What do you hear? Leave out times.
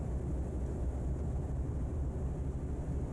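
Steady low rumble on the open deck of a moving ferry: the ship's engines running and wind on the microphone.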